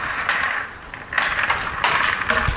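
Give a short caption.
Pea seeds poured from a plastic bucket onto soil-filled growing trays, a rattling patter that comes in several pours.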